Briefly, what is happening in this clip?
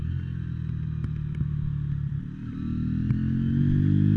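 Mutt Akita motorcycle's single-cylinder engine running through town, accelerating with rising revs several times and easing back to a lower steady run between pulls.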